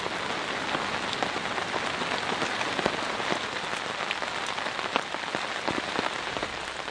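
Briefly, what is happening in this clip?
Steady rain, neither hard nor light, pattering on a tarp overhead and on the wet forest floor, with many sharp single drops dripping from the tarp's edge.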